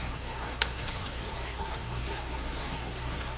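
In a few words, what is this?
hex key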